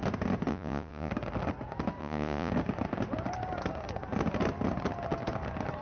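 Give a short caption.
Fireworks finale barrage: many aerial shells bursting in rapid, overlapping succession with no letup. A few long wavering tones run over the bursts.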